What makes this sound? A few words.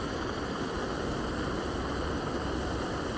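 noise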